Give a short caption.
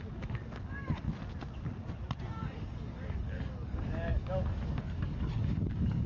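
Wind rumbling on the microphone.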